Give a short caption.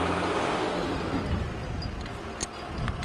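An engine hums steadily and low.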